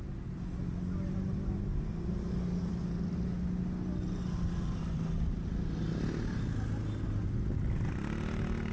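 Street traffic: motor vehicle engines running steadily with a low hum, with people's voices mixed in.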